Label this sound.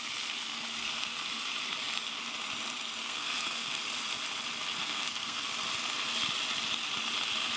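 frying food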